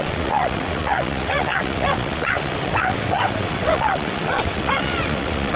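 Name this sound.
dog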